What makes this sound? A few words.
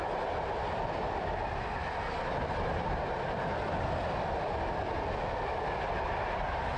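train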